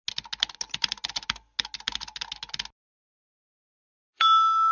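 Computer keyboard typing: a fast run of key clicks in two bursts. Then near the end a loud steady pitched chime starts abruptly and holds.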